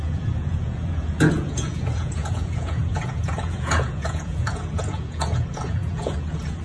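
A dog eating from a bowl: a run of irregular clicks and smacks from its mouth and the bowl. About a second in comes one louder clank, as of a stainless steel bowl set down on the cage's wire floor. A steady low hum lies under it all.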